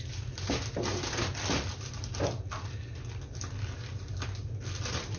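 Plastic zip-top freezer bag being handled and opened with gloved hands: irregular rustling and crinkling with small clicks and taps, over a steady low hum.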